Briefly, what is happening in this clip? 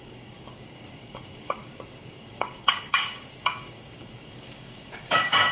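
Shredded chicken tipped from a glass dish into a stainless-steel pot of simmering sauce, over a steady faint sizzle.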